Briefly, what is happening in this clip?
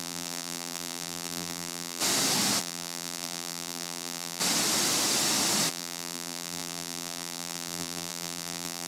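Waterfall over a low concrete dam spillway and rock ledges, a steady, even rush of falling and tumbling water with no change throughout.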